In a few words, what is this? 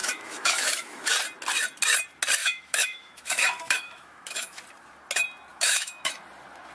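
drain grate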